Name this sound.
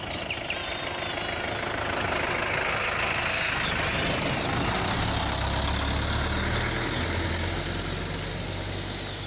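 rooster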